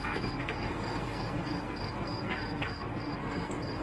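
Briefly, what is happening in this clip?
A fishing trawler's engine running steadily under way.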